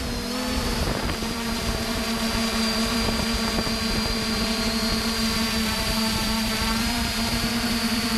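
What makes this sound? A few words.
drone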